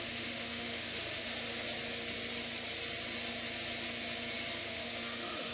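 Tunnelling machinery running steadily near the face: a constant engine drone with a steady hum and a high hiss, unchanging throughout.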